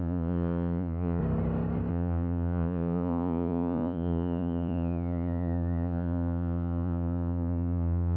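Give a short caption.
KTM 890 Duke R's parallel-twin engine running steadily at idle.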